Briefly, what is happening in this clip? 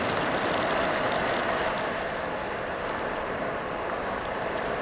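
Airflow rushing steadily over the camera microphone in paraglider flight.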